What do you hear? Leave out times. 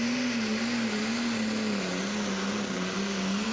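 Case IH Magnum 7210 Pro Stock pulling tractor's turbocharged diesel engine under full load pulling a weight sled.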